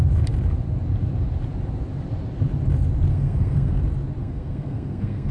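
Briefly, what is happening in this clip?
Car driving on a rain-wet road, heard from inside the cabin: a steady low rumble of engine and tyres, with a few faint ticks.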